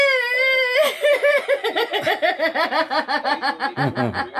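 A woman laughing hard: a high-pitched squeal held for about a second, then a fast run of short ha-ha pulses, about five a second. A low male voice joins briefly near the end.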